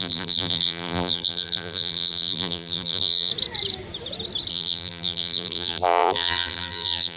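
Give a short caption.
Baby chicks peeping constantly in rapid, high cheeps while their mother hen clucks over them.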